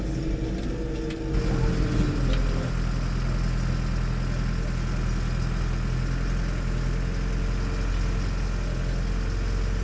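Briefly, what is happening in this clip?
Fendt 209 V vineyard tractor's engine running steadily, heard from inside the cab.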